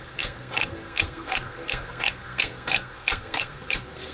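Throttle and stop cable linkage on a Yanmar 2GM20F diesel clicking as the cables are worked back and forth from the helm after lubing. The metallic clicks come evenly, about three a second, and stop about three and a half seconds in.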